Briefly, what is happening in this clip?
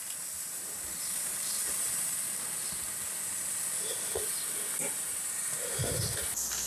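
Spatchcock chicken sizzling on a hot grill grate: a steady hiss.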